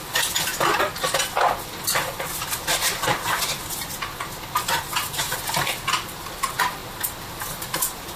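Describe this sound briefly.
Irregular light metallic clinks, taps and scrapes as a rusty pressed-steel Tonka toy tractor body is handled and worked with a screwdriver.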